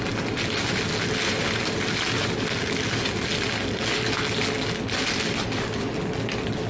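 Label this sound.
plastic bottle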